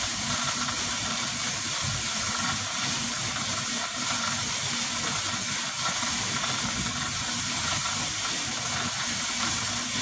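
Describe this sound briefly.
Steady hiss of background noise.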